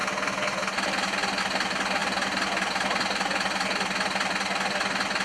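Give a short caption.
Vehicle engine idling steadily with a constant hum.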